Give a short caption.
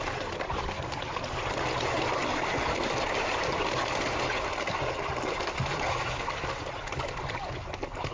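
A dense mass of koi crowding at the water surface to feed, splashing and smacking their mouths in a steady jumble of small wet clicks and splashes.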